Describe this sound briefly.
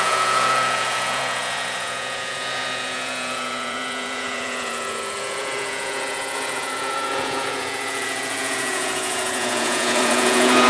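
Large radio-controlled scale OH-6 Little Bird helicopter flying, a steady whine of several tones from its drive and rotors.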